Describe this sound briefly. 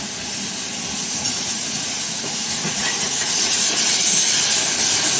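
Narrow-gauge steam tank locomotive passing close by with its train.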